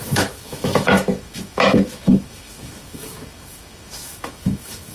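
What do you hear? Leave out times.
Long, thin wooden rolling pin (oklava) rolling out yufka dough on a table: irregular runs of soft wooden knocks and rubbing against the tabletop, with short pauses between strokes.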